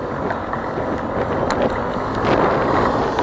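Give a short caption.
City street traffic with wind buffeting the microphone on a moving bicycle.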